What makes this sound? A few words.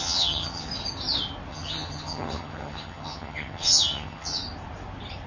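finch chick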